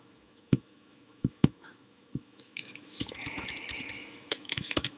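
Computer keyboard and clicks: a few separate clicks spaced out over the first couple of seconds, then a quick run of key taps from about three seconds in as a word of text is deleted and retyped.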